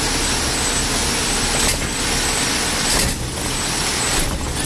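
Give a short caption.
Scania Citywide city bus on the move, heard from the driver's seat: a steady low engine and road rumble.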